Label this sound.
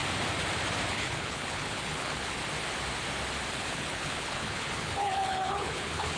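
ambient noise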